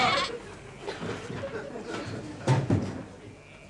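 A sheep bleating, a wavering cry that fades out about half a second in. A single thump follows near three seconds in.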